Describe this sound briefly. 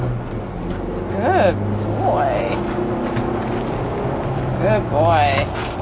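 Ford Bronco under way, its engine and road noise heard from inside the cabin, growing louder over the stretch as it gathers speed.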